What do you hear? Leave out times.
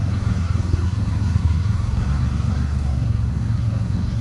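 Porsche 964's air-cooled flat-six idling steadily.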